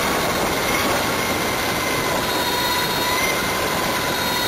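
A car driving at a steady speed: dense road and wind noise with a steady engine whine.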